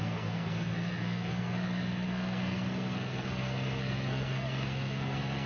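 A pulling tractor's engine running steadily at low speed, a deep, even hum with no revving.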